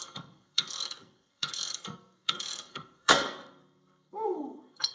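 Ratchet clicking in strokes about a second apart as it turns the screw of a ball joint separator pressing a tie rod end's tapered stud out of the steering knuckle. About three seconds in comes a single loud crack as the stud pops free, followed by a short falling squeal and a few light clicks.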